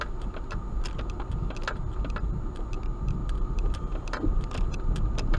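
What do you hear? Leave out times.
Suzuki Grand Vitara driving along a rough, rutted gravel track, heard from inside the cabin: a steady low engine and tyre rumble with frequent clicks and rattles from stones and loose cabin fittings.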